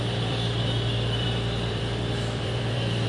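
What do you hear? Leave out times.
Electric fan running with a steady hum: a low drone, a steady higher tone and an even hiss that hold unchanged throughout.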